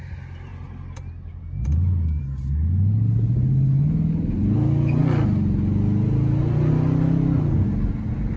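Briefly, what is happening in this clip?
2020 Dodge Challenger R/T's 5.7-litre HEMI V8 with its mid mufflers deleted.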